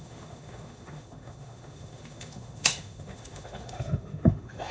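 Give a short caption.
Pot of Korean beef cabbage soup bubbling steadily on the hob.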